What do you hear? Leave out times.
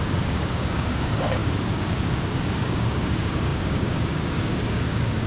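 A river rushing over rocks.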